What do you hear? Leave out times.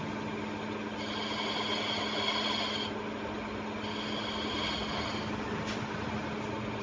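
Metal lathe turning a steel shaft: steady motor and spindle hum with the scraping of the cutting tool in the cut.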